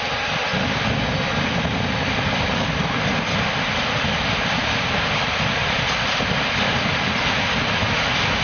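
Freight train hauled by a Siemens ES64 electric locomotive rolling past: a steady low rumble of the locomotive and wagons on the rails, growing louder about half a second in and then holding.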